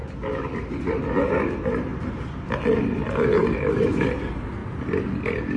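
A lion growling in a run of rough, uneven bursts.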